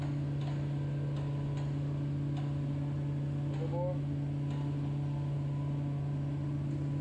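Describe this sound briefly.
A steady, loud, low mechanical hum with a fainter drone above it, unchanging throughout, like machinery or an engine running without let-up.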